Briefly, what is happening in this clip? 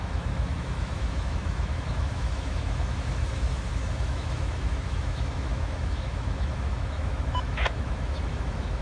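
Diesel locomotives idling: a steady low rumble.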